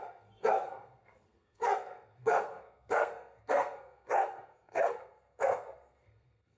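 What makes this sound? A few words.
dog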